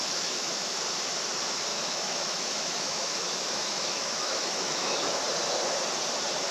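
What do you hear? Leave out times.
Steady chorus of insects in a rice field, a continuous high-pitched hum over a soft, even background hiss.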